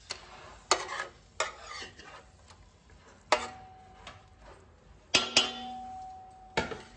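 A spatula and a metal spoon knocking and scraping against a thin aluminium pan as large fish fillets are turned in shallow frying oil, with a light sizzle underneath. There are several sharp clanks, and two of them, about three and a half and five and a half seconds in, leave the pan ringing briefly.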